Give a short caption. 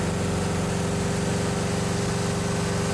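Grob G-109B motorglider's engine and propeller droning steadily in cruise, heard inside the cockpit.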